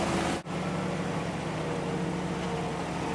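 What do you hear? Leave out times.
A 1950s Ford 4x4 pickup's engine running steadily as the truck crawls along a rough, rocky trail, its note rising and falling with the throttle.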